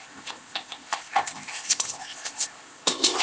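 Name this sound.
ladle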